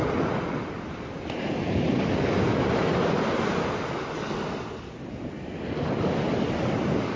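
Small sea waves breaking and washing up a sandy shore, the surf swelling and fading twice.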